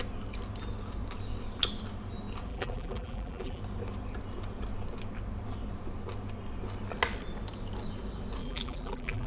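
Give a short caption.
Close-miked chewing of fried galunggong (round scad) fish and rice, mouth sounds with scattered sharp clicks throughout.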